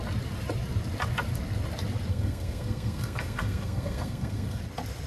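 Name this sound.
bamboo slats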